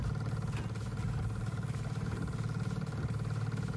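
Boat's outboard motor running steadily at trolling speed, a constant low hum.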